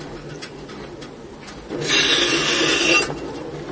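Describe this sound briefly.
Clay being thrown on a pottery wheel: wet hands rubbing on the turning clay as the wheel runs.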